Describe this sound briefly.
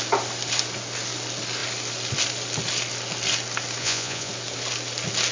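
Sweet zarda rice sizzling gently in a nonstick frying pan while a silicone spatula stirs it, with scattered soft scrapes and clicks as the spatula moves across the pan. A steady low hum runs underneath.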